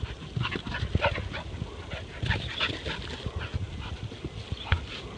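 Staffordshire bull terrier's short, high-pitched whimpers and yips as it plays with a sheep, coming in a few quick bunches.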